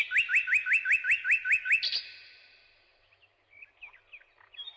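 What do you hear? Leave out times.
Nightingale singing.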